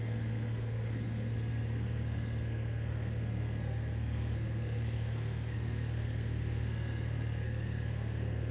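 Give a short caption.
Steady cabin drone of a Cessna 182 Skylane's six-cylinder piston engine and propeller in level flight: a strong low hum with a wide rushing noise above it, unchanging throughout.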